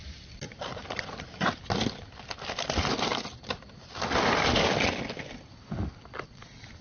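Rustling and crackling of dry leaf litter in uneven bursts, loudest about four and a half seconds in, as the ground is searched for mushrooms.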